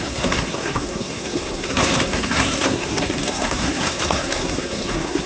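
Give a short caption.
Floured fish frying in hot oil in a cast iron skillet.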